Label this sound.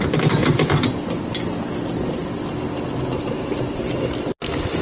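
boiling water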